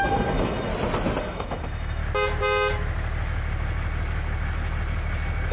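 A horn tone cutting off just after the start, then two short horn toots about two seconds in, over a steady low engine drone: the kind of train horn and engine sounds that go with a toy train. Near the end a sliding whistle-like sound begins.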